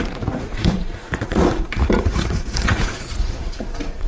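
Scissors cutting and tearing packing tape along a cardboard box's seam, with irregular scraping and crinkling. A louder knock on the box comes about one and a half seconds in.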